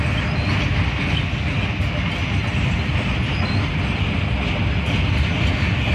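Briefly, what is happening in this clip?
Norfolk Southern Triple Crown RoadRailer train rolling past: the steel wheels of the rail bogies under the trailers make a steady rumble on the track.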